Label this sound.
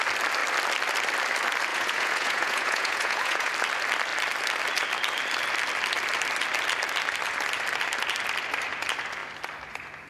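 audience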